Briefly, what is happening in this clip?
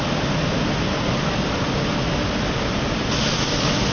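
Steady hiss of a furniture factory floor.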